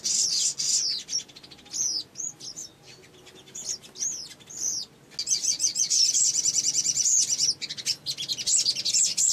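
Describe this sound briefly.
Male sunbird (sogok ontong) singing in rapid, high-pitched trilling and chattering phrases, with long dense runs broken by short chips and pauses.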